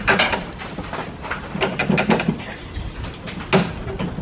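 Irregular knocks and clatter of work at a roof eave from a boom lift basket, with a quick run of clicks at the start and two loud sharp knocks near the end.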